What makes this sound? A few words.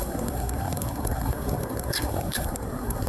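clicks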